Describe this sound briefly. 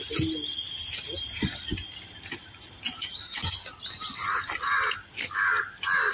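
Long-handled digging tools striking and levering dry soil in scattered, irregular knocks as shatavari roots are dug out by hand, with birds calling in the background.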